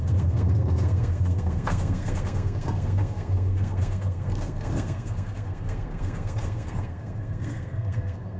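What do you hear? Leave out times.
Siemens Avenio low-floor tram heard from the driver's cab. Its electric traction drive whines up in pitch as it pulls away.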